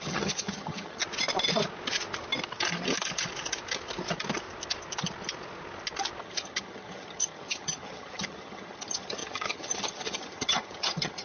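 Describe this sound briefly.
Hand ratchet wrench clicking in irregular bursts as a socket turns the motorcycle's rear axle nut, with metal tools clinking.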